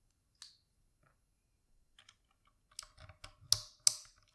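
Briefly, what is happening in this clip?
Plastic keycaps being pried off a Redragon Kumara K552 mechanical keyboard with a keycap puller: a string of irregular sharp clicks and clacks against the plate and switches, with a few louder snaps as caps come free.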